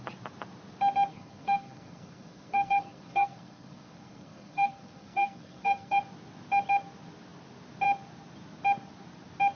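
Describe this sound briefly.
Automated teller machine beeping by itself: short, identical high beeps in irregular singles, pairs and triples, like Morse code.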